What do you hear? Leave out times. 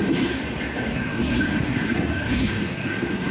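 Double-stack intermodal container cars rolling past on steel rails: a steady rumble of wheels on track with scattered clicks, over a steady high-pitched wheel squeal.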